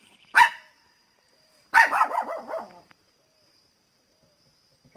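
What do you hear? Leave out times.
Small dog barking sharply in about five separate bursts with silent gaps between them, some bursts a single bark and the last a quick volley of two or three.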